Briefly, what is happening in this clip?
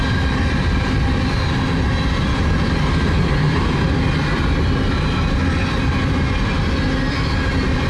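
Empty coal cars of a Union Pacific freight train passing at speed: a steady, unbroken rumble of steel wheels on rail, with thin high ringing tones above it.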